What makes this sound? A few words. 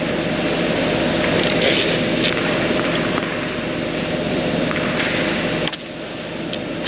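hum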